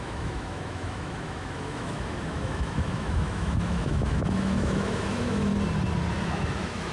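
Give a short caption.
Street traffic: a steady low rumble of motor vehicles.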